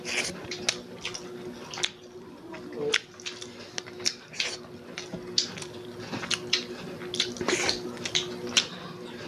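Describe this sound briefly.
Close-up mukbang eating sounds: wet chewing and lip-smacks from several people eating rice and fish by hand, with many short irregular clicks and smacks over a steady low hum.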